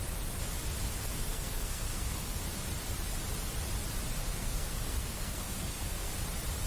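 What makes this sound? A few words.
white noise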